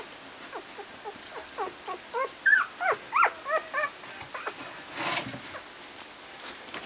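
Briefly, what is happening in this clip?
A 12-day-old puppy whimpering and squeaking in short high calls that bend up and down.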